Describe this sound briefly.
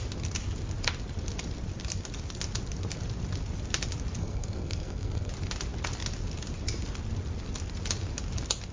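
Wood fire burning: a steady low rumble of flames with frequent, irregular sharp crackles and pops.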